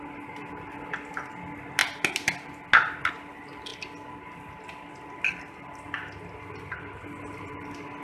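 Eggs being tapped against a stainless steel bowl and broken open by hand: a cluster of sharp clicks and taps about two to three seconds in, the loudest near three seconds, then a few lighter clicks, over a faint steady hum.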